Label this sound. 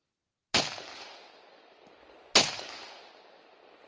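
rifle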